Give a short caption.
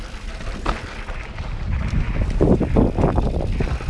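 Mountain bike riding over dirt singletrack: tyres rumbling over dirt, roots and rocks, with frequent sharp knocks and rattles from the bike over bumps and wind buffeting the microphone.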